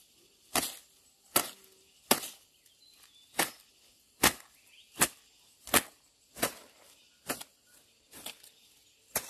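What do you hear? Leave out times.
Machete chopping through brush and branches.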